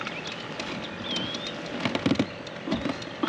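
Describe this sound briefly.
Oars being worked in a small rowboat.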